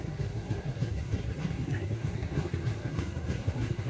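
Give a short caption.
Ex-JR 205 series electric commuter train running past close by.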